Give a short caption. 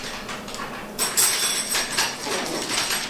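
Toy poodle puppies scuffling as they play-fight, their claws clicking and scrabbling on the hard floor and rug in a quick, uneven run of ticks and scrapes, with bursts of louder scratching.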